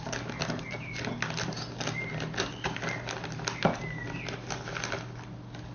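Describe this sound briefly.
Clear plastic zip-lock bag crinkling and crackling in the hands as sunglasses are taken out of it, a quick irregular run of clicks and rustles.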